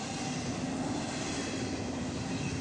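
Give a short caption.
A Florida East Coast Railway intermodal freight train's cars rolling past at a grade crossing: a loud, steady rumble with a regular clack from the wheels.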